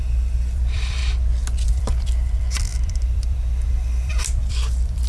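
The battery's adhesive pull-tab strip in an iPhone 7 Plus being slowly stretched out, giving a few faint ticks and crackles. The sharpest tick comes a little past the middle. A steady low hum runs underneath.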